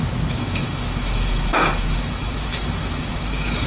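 Handling sounds from a hand-held wire stripper being readied on a piece of hookup wire: a few faint ticks and one sharp click a little under two seconds in.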